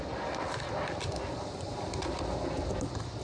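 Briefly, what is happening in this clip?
Hands refitting the air intake hose and air filter housing in a van's engine bay: scattered clicks and knocks of plastic parts being pushed and seated, over the rustle and rumble of handling.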